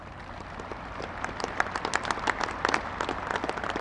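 Crowd applauding: many separate hand claps that build up over the first two seconds and then carry on steadily.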